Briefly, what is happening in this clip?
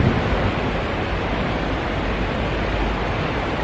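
The Enz river in spate, its water rushing steadily over rapids. It runs high, which the walker puts down to recent rain and snowmelt.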